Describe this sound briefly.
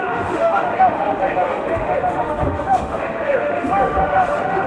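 Arena crowd shouting and chattering, many voices overlapping at once.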